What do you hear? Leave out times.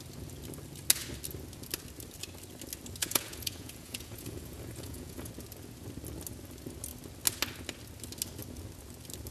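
Fire in a fireplace crackling.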